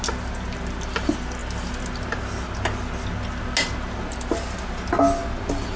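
Wooden spatula scraping meat out of a stainless steel pot into a pot of broth: scattered light clicks and knocks over a low steady hum, with one sharp knock about three and a half seconds in and a short ringing clink of metal against the pot rim near the end.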